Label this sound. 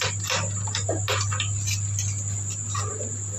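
screwdriver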